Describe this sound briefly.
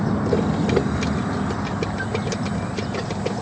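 Small electric anchor-traction robot working its telescopic drive arm up a loose soil slope, with a faint steady motor whine.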